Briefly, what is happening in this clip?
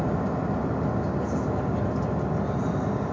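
Steady rushing wind buffeting a phone microphone on the open deck of a cruise ship under way, over the ship's low rumble.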